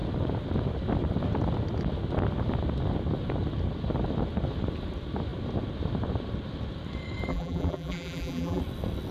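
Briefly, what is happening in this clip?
Wind buffeting the microphone of a bicycle-mounted camera while riding, over a steady rumble of tyres on the road, with frequent small clicks and rattles from the bike.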